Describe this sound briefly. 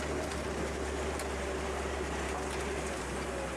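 Engine and road noise of an open-topped off-road vehicle driving along a rough dirt track, heard from on board: a steady run with scattered short rattles and knocks.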